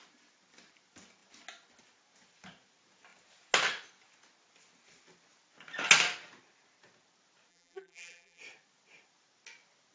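Household knocks and clatter from a plastic toy dump truck and kitchen cabinet doors: a run of small clicks and taps, with two louder clattering knocks about three and a half and six seconds in.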